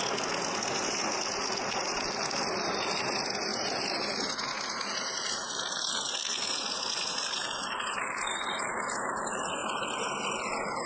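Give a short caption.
Shrimp, baby corn and vegetables sizzling on a hot stone slab over a fire: a steady hiss with small crackles.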